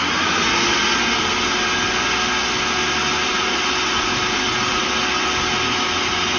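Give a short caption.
Countertop food processor motor running steadily, its blade chopping a bowl of vegetables and crackers.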